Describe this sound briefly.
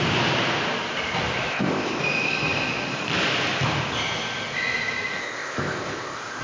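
Volleyballs being spiked and smacking onto a hardwood gym floor.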